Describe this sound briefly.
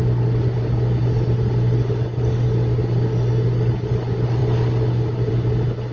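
Automatic instant-ramen cooker (HAUSCOOK FCH-D220) running mid-cycle as it cooks the noodles: a steady low hum over a faint even hiss, with a few faint ticks.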